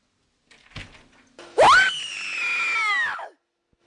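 A thump about a second in, then a woman's high scream that shoots up in pitch, holds for over a second while sagging slightly, and cuts off.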